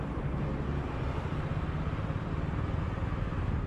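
Motorcycle engine running steadily at low speed as the bike edges forward.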